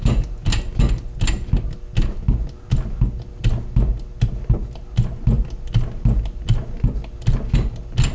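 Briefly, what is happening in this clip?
Manually pumped hydraulic bolt cutters working.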